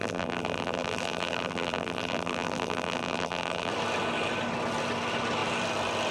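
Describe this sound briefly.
Fiat Allis AD14-C crawler dozer's diesel engine running hard under load in a steady drone.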